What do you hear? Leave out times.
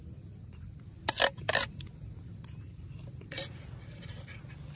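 A series of irregular sharp clicks and knocks, some in quick clusters, over a steady background of insects.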